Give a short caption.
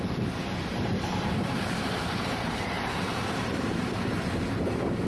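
Wind buffeting the camera microphone.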